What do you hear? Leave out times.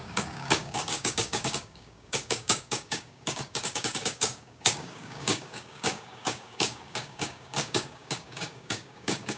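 Two Beyblade Burst tops spinning in a plastic stadium.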